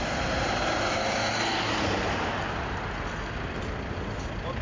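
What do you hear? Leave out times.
Road traffic noise, with a vehicle passing close by.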